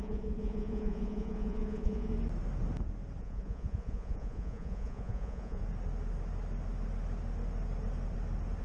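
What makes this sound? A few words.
ship engine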